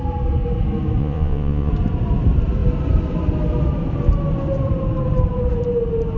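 Alstom X'Trapolis electric train's traction motors whining in a slow falling pitch as the train slows, over a steady low rumble of wheels on track.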